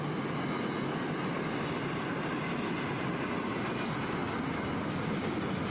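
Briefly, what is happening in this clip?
Loaded container wagons of a long freight train rolling past close by: a steady rumble of steel wheels on rail that holds at one level.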